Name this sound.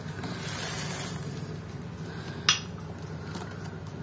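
glass bowl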